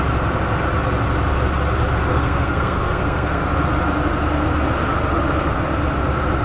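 Bus engine and road noise heard from inside the cabin while driving: a steady low rumble with a faint, even whine above it.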